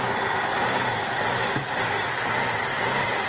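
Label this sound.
car engine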